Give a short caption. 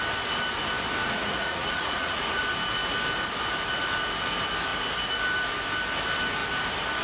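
Tandem vertical log bandsaw line running: a steady industrial machine noise with several high, even whines.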